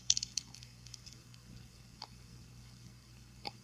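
Silicone mold being flexed and peeled off a cured epoxy resin hippo casting: a quick cluster of small crackles and clicks near the start, then two single clicks later.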